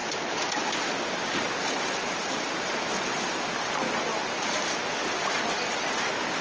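Plastic bags and gear being lifted out of a metal boat: a few sharp knocks and rustles about half a second in and again near the end, over a steady outdoor hiss.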